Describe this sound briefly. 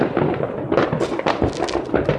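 Fireworks going off all at once, a dense, unbroken crackle of overlapping bangs and pops.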